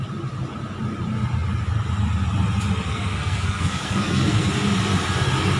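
Low rumble of road traffic, a motor vehicle growing louder near the end as it comes closer.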